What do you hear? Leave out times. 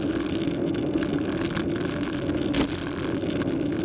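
Steady rush of wind and road noise from a bicycle riding at about 25 to 33 km/h, picked up by a bike-mounted camera's microphone.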